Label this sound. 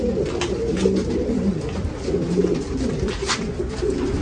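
pigeon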